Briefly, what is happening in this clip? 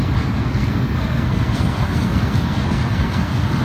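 Double-stack container freight train rolling past: steady noise of wheels on rail.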